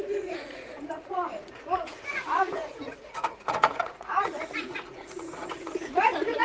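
Several children's voices chattering and calling out, with no clear words, and a few sharp clicks about halfway through.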